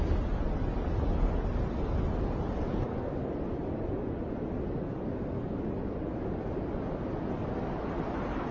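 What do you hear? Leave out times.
Storm wind and rough sea heard from a ship, a steady rushing noise with wind buffeting the microphone in a heavy low rumble.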